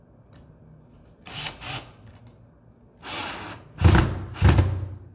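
A handheld power screwdriver runs in five short bursts, driving a screw through a D-ring into the wooden stretcher bar of a canvas. The screw has landed on a staple.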